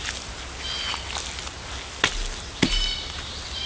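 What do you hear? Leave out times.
Wet clay slapped and packed by hand onto a heap on a flat stone.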